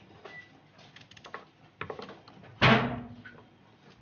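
Kitchen knife cutting raw pumpkin on a wooden cutting board: a few light clicks and taps of the blade through the flesh and onto the board, with one louder knock on the board about three seconds in.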